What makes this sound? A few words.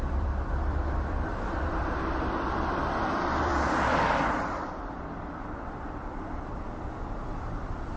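background noise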